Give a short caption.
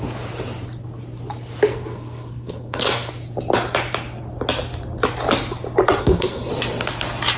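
Scattered clicks and knocks of small objects being handled and set down.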